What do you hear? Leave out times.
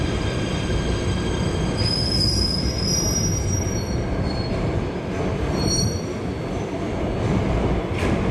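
Kawasaki PA-5 PATH subway train braking into an underground station, running over the rails with a steady rumble and high squealing tones from its wheels and brakes as it slows.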